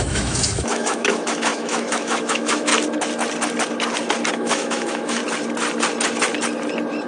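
Metal-tined leaf rake scraping and crackling through dry leaves, wood chips and dirt in quick repeated strokes, a dense run of small clicks and scratches. A faint steady hum sits underneath.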